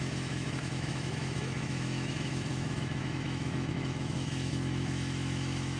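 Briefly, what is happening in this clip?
Car engine held at steady high revs.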